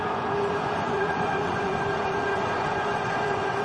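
Football stadium crowd cheering a home goal, a loud steady roar with a held tone running through it.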